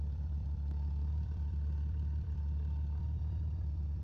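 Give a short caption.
Honda Valkyrie F6C's flat-six engine idling steadily through a short aftermarket exhaust.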